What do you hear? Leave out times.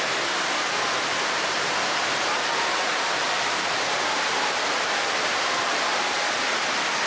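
A four-storey indoor waterfall, water falling in a curtain down a tall wall, with a steady, even rush of falling water.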